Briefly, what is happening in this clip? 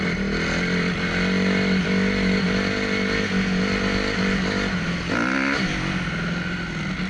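Honda CRF250R dirt bike's single-cylinder four-stroke engine running under throttle while riding, its pitch rising and falling with the throttle.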